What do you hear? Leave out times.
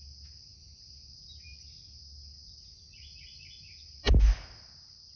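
CZ 457 MTR bolt-action .22 LR rifle firing Eley Contact ammunition.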